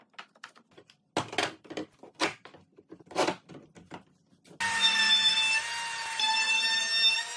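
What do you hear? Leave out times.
Scattered clicks and knocks of wooden box parts and trigger bar clamps being set in place.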